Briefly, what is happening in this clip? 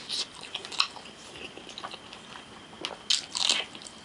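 Close-miked mukbang eating: a man chewing chicken leg meat and spicy noodles eaten by hand, with irregular wet smacks and clicks of the mouth and fingers. A faint steady high whine runs underneath.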